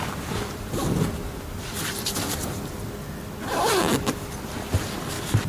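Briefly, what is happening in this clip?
Tent door zipper being pulled in several short runs.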